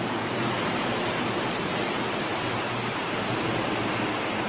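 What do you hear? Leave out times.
Steady hiss of falling rain, with a faint steady low hum underneath.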